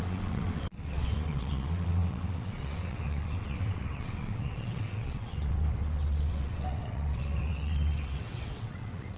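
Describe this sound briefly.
Outdoor ambience: a steady low rumble with small birds chirping faintly now and then.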